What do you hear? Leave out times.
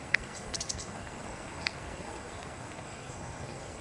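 Lakeside outdoor ambience.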